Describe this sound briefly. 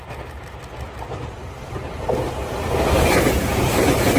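Passenger train passing close by, wheels clacking over the rail joints in a quick, uneven rhythm.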